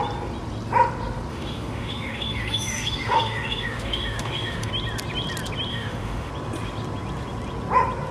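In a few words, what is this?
bird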